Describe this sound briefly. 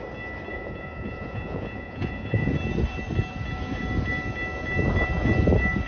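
Metra bilevel commuter train running past on the rails.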